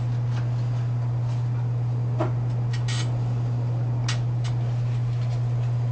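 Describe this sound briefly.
A steady low hum with scattered light clicks and clinks of hard objects being handled.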